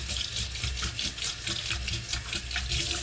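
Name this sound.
water tap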